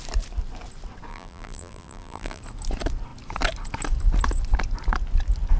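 Doberman gnawing on a frozen raw pig's foot: irregular crunches and wet clicks of teeth on bone, skin and frozen meat, coming thicker from the middle on, over a low rumble that grows louder near the end.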